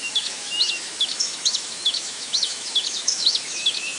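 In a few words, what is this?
bird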